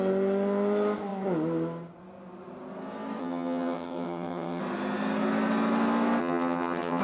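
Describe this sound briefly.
Racing car engines at full throttle, one car after another.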